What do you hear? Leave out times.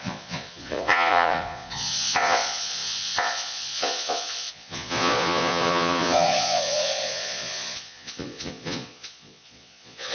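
Chef's knife chopping garlic on a wooden cutting board in quick runs of knocks, with oil sizzling in a frying pan.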